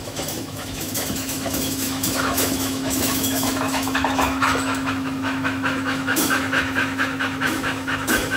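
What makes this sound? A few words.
singing bowl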